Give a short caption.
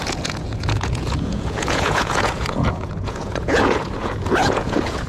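Irregular rustling and crunching sounds, close by and uneven, over a low rumble.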